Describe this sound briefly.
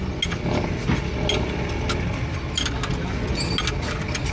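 Light metallic clicks and clinks, scattered irregularly, of a small hand tool working against metal fittings under a truck's gearbox, over a steady low engine rumble.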